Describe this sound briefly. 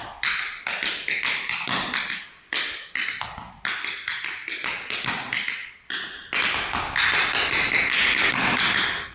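Tap shoes striking a parquet wooden floor in cramp roll timesteps: stamps, hops, springs and quick four-beat cramp rolls. The sharp taps come in rhythmic clusters with short gaps between phrases.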